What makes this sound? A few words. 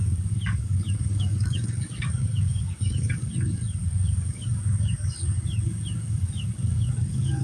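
rooster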